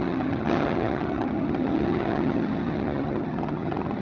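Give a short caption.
Motorcycle and quad engines running at parade pace, heard from a moving vehicle in the column, with a dense rumble underneath.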